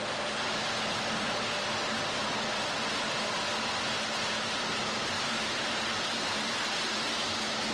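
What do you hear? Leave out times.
Cameco two-row whole-stalk sugar cane harvester running steadily as it cuts cane, its engine and machinery making a loud, even noise throughout.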